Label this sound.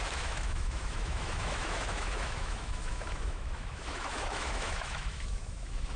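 ocean waves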